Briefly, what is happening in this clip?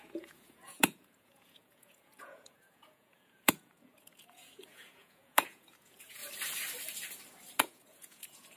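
Large knife chopping raw chicken on a wooden log block.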